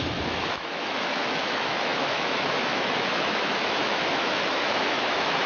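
Water cascading down a mossy rock face into a pool: a steady, even rush that settles in about a second in.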